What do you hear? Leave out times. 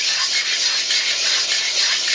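Drill turning a flexible-shaft stone hone at low speed in the cylinder bore of a Briggs & Stratton 14.5 HP OHV engine.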